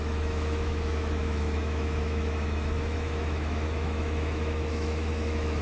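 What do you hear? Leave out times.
Volvo wheeled excavator's diesel engine running steadily close by, with a steady higher whine over the engine hum.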